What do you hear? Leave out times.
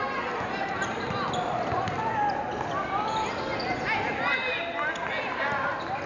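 Sounds of a basketball game on a hardwood court: a ball bouncing, with the overlapping voices of players and spectators echoing through a large hall.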